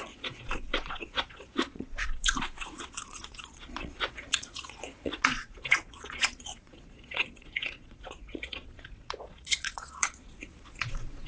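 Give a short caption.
Close-miked eating sounds: crisp crunching bites and chewing of a raw green vegetable, many sharp crunches close together, thinning later to slower, separate wet mouth clicks.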